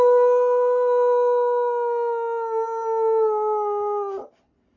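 Husky puppy howling: one long howl, slowly falling in pitch, that breaks off suddenly about four and a half seconds in. She is answering her owner's voice heard over the phone.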